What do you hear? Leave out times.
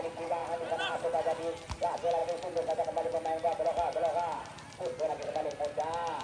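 A match commentator's voice carried over a public-address loudspeaker, thin and narrow-sounding, talking almost without pause.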